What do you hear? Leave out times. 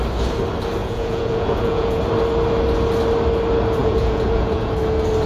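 2021 Gillig Low Floor 40 ft transit bus under way: its Cummins L9 six-cylinder diesel and Voith automatic transmission running with a low rumble.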